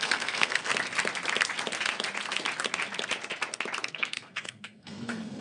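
Small audience applauding, dense clapping that thins out and dies away about four and a half seconds in.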